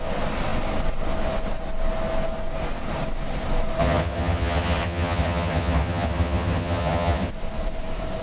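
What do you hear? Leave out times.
Volvo B11R sleeper bus cruising on a highway, heard from inside the front cabin.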